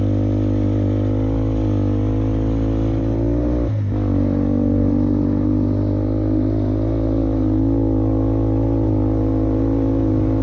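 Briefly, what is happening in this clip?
2004 Yamaha Bear Tracker ATV's single-cylinder four-stroke engine, breathing through an FMF aftermarket exhaust, running under way, its pitch rising and falling a little with the throttle.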